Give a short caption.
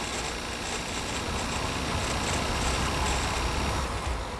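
Audi A3 running with its gearbox making an unusual noise that the owner cannot identify, heard close up from under the car beside the gearbox casing.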